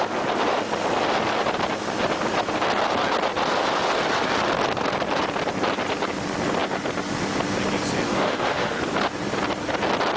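Powered parachute's engine running steadily, throttled back for landing, under heavy wind rush on the microphone from the airflow and buffeting.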